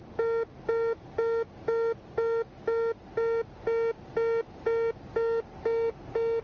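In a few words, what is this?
warning horn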